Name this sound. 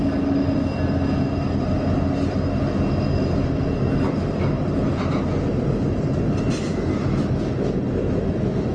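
freight train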